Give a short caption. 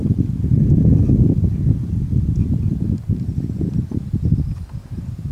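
Wind gusting over the camera's microphone.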